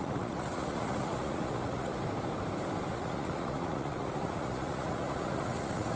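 Steady drone of a wooden fishing boat's engine running under way, mixed with the wash of surf and wind on the microphone.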